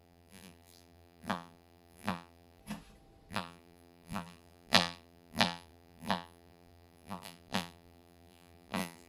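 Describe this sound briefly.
Small kitchen knife dicing soft peeled apricots on a plastic cutting board.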